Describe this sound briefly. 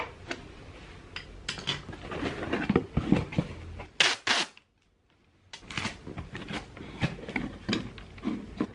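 A cardboard box being handled and taped shut: scattered rustles, taps and crinkles of the cardboard and packing tape.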